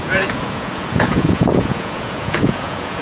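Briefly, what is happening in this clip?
Skateboard wheels rolling over wooden boardwalk planks, a rumble with sharp clacks as the wheels cross the plank joints.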